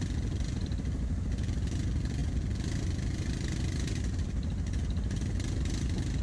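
Quad bike (ATV) engines idling steadily close by, with some light clatter.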